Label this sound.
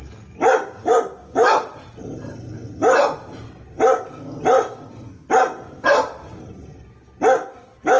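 dog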